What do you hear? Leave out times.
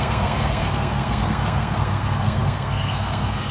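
Outdoor ambience.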